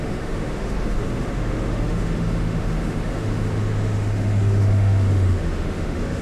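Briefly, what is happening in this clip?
Scania K230IB bus with its Scania DC9 230 hp diesel engine running under way, the engine note swelling and easing as it pulls.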